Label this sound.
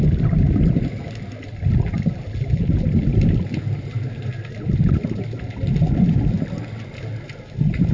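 scuba bubbles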